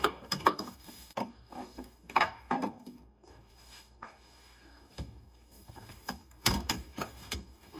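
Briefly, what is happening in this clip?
Irregular clicks, knocks and rubbing from working on a boat's live well plumbing: a screwdriver loosening hose clamps and rubber hoses being pulled and shifted around a T fitting.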